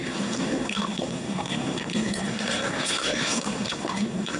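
Eating sounds: fingers picking pieces of dry-roasted chicken off a banana leaf and chewing them, making scattered small clicks and crackles.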